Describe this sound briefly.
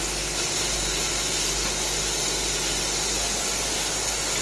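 Belt-driven wood lathe running steadily, its drive hum and belt noise constant.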